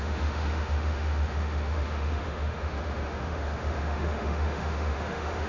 France - Asnelles blockhouse
Sound of waves from a blockhaus at ebb tide, recorded with Zoom H6
21 April 2014